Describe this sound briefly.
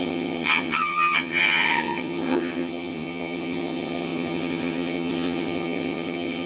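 Chainsaw idling steadily.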